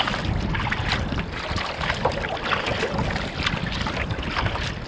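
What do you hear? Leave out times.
Water splashing and lapping along the bow of a Fenn Bluefin-S surfski under way on choppy sea, in many short irregular splashes. Wind rumbles low and steady on the microphone.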